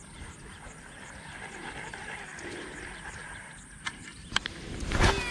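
A cast with a baitcasting rod and reel: a couple of sharp clicks, then a loud swish of the rod about five seconds in, followed by the reel's spool whirring as the line pays out, its pitch gliding.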